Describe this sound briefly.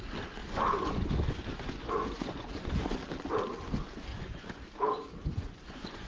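Mountain bike rolling over leaf-covered dirt singletrack, with wind rumbling on the microphone.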